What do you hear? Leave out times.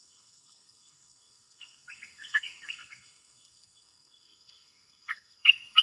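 A bulbul.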